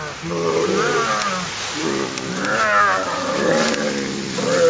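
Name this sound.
roar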